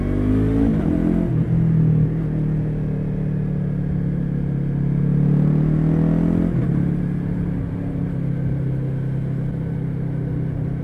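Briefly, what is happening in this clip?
Yamaha R3's parallel-twin engine through a baffle-less Akrapovic carbon slip-on exhaust, accelerating with rising pitch.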